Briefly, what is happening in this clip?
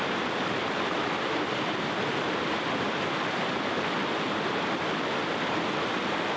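Mountain river pouring over a small rocky cascade: a loud, steady rush of white water.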